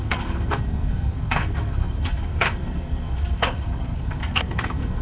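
Irregular light clicks and knocks, a few with a brief metallic ring, over a steady low rumble: metal baseball bats knocking together as they are handled.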